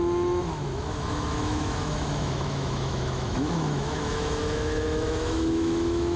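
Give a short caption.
Motorcycle engine running under way, loud and continuous, its pitch climbing and easing with the throttle. Several times the pitch jumps or drops abruptly, as the rider changes gear.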